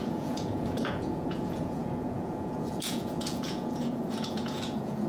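Metal bar clamp being handled and adjusted on a wood glue-up, giving a few sharp clicks and knocks, the loudest about a second in and another about three seconds in, over a steady low hum.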